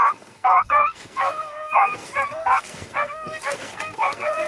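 Beagle hounds baying on a rabbit's trail: one long bay, then a run of short chop barks about two a second, growing somewhat fainter toward the end.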